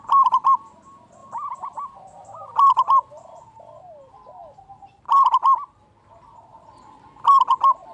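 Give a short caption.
Zebra dove (perkutut) cooing.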